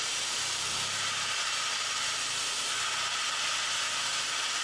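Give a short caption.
Idling 2.2-litre four-cylinder engine of a 2000 Chevrolet Cavalier taking Seafoam through an open vacuum line: a steady loud hiss of air and fluid being drawn into the intake, with the low engine note coming up a few times as the idle dips under the liquid.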